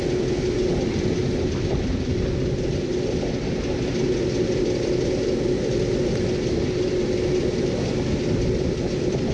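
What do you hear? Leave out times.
Bizon ZO-58 Rekord combine harvester running steadily at work, a continuous heavy rumble with one steady whine held through it.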